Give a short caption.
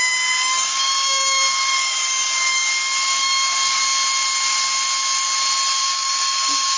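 Plunge router running at speed with a straight cutting bit, routing a 5 mm deep recess into a yew picture frame: a steady high-pitched whine.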